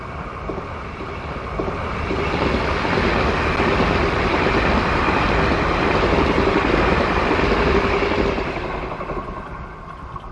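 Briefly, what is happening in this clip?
A passenger train running through the station on the electrified line.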